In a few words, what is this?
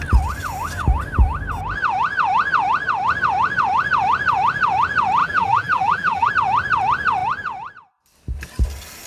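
siren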